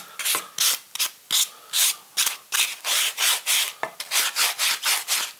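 Hand sanding with an abrasive block along the edges of melamine-faced chipboard, in quick back-and-forth strokes at about three a second. This is a light fine sanding to take off the small burrs left on the cut edges.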